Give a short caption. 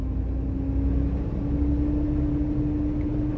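Loud whine from a double-decker bus's engine cooling fan, heard inside the upper deck over the low rumble of the diesel engine.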